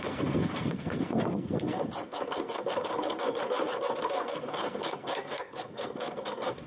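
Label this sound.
ratchet wrench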